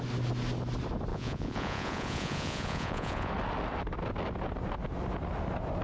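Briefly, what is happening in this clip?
Mercury outboard motor driving a boat at speed across open water, with heavy wind buffeting the microphone and water rushing past the hull. The motor's low running note stays steady under the wind.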